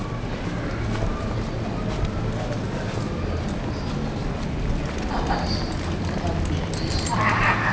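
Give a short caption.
Busy pedestrian street: footsteps on stone paving and the chatter of passers-by, with a few short high chirps.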